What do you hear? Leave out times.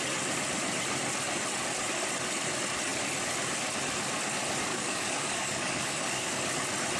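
Radial piston aircraft engine running steadily: a loud, even noise that does not change.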